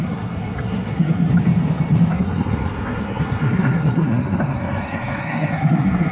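Amtrak passenger train of bi-level Superliner cars rolling past, a steady low rumble of wheels on rail.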